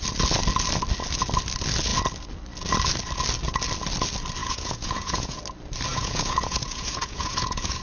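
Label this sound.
Foley crinkling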